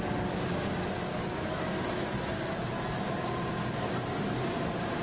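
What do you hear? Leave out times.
Drilling rig machinery (drawworks and engines) running steadily while drill pipe is pulled out of the hole, a constant machine noise with a steady whine over it.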